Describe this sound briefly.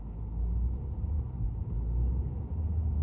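Car engine and road rumble heard from inside the cabin.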